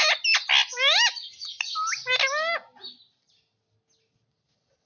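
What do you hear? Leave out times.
Indian ringneck parakeet calling in bursts of quick, wavering chirps and squawks that rise and fall in pitch.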